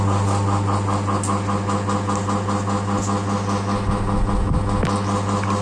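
GMC FC-06-600 600 mm mini ceiling fan running, its motor humming steadily under a rapid, even pulsing from the spinning blades; it is noisy and wobbly because one blade is badly bent. A few low thumps come about four to five seconds in.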